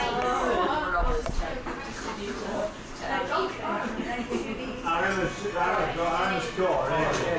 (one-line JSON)
{"date": "2009-09-22 11:37:00", "description": "Sounds inside Indego Indian Restaurant in Shirebrook, Derbyshire.", "latitude": "53.20", "longitude": "-1.21", "altitude": "92", "timezone": "Europe/London"}